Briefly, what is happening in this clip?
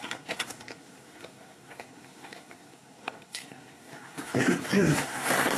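A person biting into and chewing a large burger close to the microphone, with rustling of its paper wrapper and handling of the foam takeaway box.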